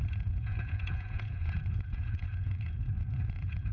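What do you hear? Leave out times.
Bicycle riding noise on a rough trail: steady low rumble of wind on the microphone and tyres on the broken pavement, with frequent small rattles and clicks from bumps.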